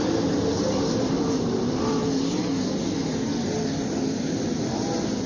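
Pack of winged sprint cars racing on a dirt oval, their V8 engines running hard at high revs, several pitches wavering and overlapping.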